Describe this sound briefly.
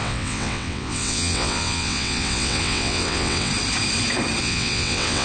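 Factory machinery running, with scattered clatter.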